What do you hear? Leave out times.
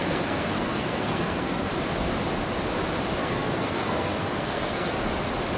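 Steady noise of breaking ocean surf, with wind on the microphone mixed in.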